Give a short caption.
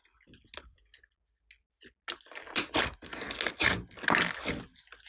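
Glossy slime mixed with sequins and glitter being squeezed, stretched and folded by hand, making irregular sticky clicks and pops with some louder snaps.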